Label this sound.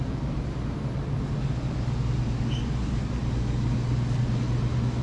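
refrigerator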